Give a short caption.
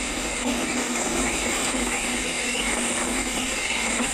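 Hamilton Beach 1.6-litre electric kettle heating a litre of water: a faint, steady hiss from the water warming on the element, still well short of the boil, with a few light ticks.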